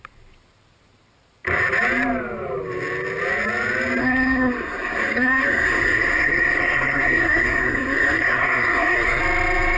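Four 750 kV electric motors and propellers of a large RC flying boat whining together, cutting in suddenly about a second in. Their several pitches weave up and down with the throttle, then climb near the end.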